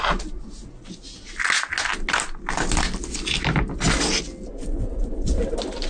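Shell of a large cooked prawn being cracked and peeled apart by gloved hands, close to the microphone: a run of sharp cracks and crackling snaps, busiest in the middle.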